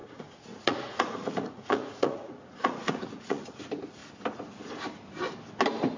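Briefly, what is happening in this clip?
A new window regulator being worked into a BMW E46 front door: irregular knocks and scraping rubs as metal parts shift and bump against the inside of the steel door shell.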